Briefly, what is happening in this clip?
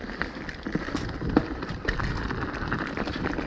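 Mountain bike rolling down a rocky, gravelly trail: tyres crunching over stones, with frequent sharp knocks and rattles from the bike over the rough ground.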